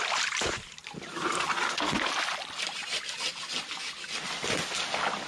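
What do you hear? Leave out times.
Shallow creek water trickling close by, with repeated splashes, sloshes and knocks as a person wades through the stream in rubber boots and sets a log and branches into the water.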